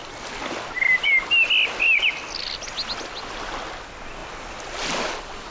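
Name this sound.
bird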